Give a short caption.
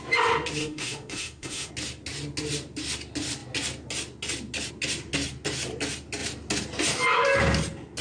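Flat paintbrush bristles scrubbing a wet finish onto cut plywood.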